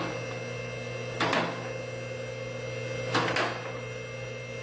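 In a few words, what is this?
knocks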